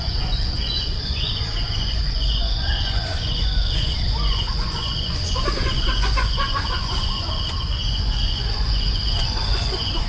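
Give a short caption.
Insects calling from the trees: a steady high whine over a repeating, pulsing chirp.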